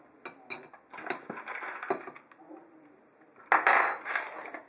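Metal spoon clinking against a stone mortar and the countertop as powder is spooned in, with light rustling of packets and a cardboard box. Several small clinks come in the first two seconds, and the loudest sharp clack comes just before four seconds in.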